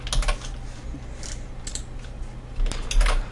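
Computer keyboard keys and mouse buttons being clicked in an irregular scatter of short taps, over a low steady hum.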